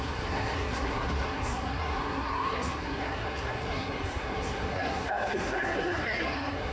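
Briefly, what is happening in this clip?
Passenger train running, heard from inside the carriage.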